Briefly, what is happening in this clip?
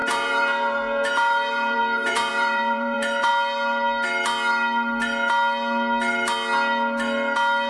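Three bronze church bells, cast by the Felczyński foundry in Taciszów in 1987–88 with strike notes of B♭, C♯ and F♯, swinging and ringing together in full peal.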